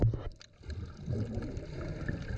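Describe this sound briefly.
Muffled water sound recorded underwater: steady moving and gurgling water with many scattered clicks and knocks.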